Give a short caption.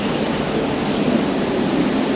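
Steady rushing background noise with no distinct events, heaviest in the low-mid range.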